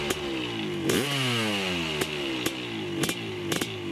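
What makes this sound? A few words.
motorcycle engine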